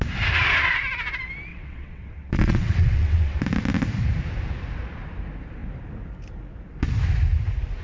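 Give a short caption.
Aerial firework shells bursting one after another.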